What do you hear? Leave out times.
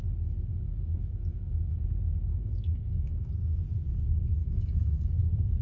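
Steady low rumble of a car driving slowly, heard from inside the cabin: engine and road noise.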